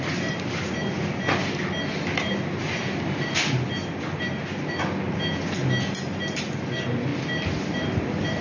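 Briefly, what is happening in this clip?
Steady machine noise in an operating theatre.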